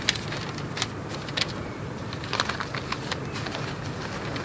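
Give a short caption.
Scattered light crackles and clicks of paper and small objects being handled at a wooden altar, a dozen or so irregular ticks over a faint steady low background.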